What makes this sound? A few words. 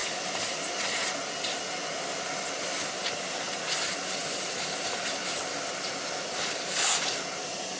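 vacuum cleaner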